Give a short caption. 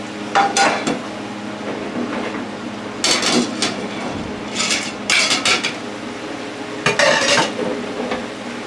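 Seafood deep-frying in an electric deep fryer with a steady sizzle, broken about a dozen times by brief clatters of metal tongs, a plate and a mesh strainer being set down on a tile countertop.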